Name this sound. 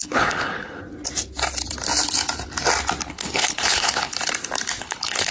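card pack wrapper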